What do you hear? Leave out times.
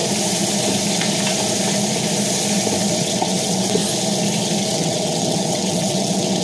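Kitchen range hood exhaust fan running: a steady rushing noise with a motor hum, plus a few faint clinks of a spoon on the pot.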